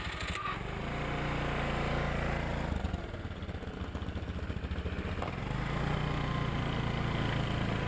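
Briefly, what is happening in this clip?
A few light clicks.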